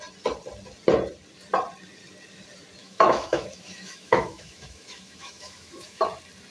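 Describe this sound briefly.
Wooden spoon stirring and scraping shredded cabbage frying in a metal pot, in irregular strokes, with the cabbage sizzling underneath.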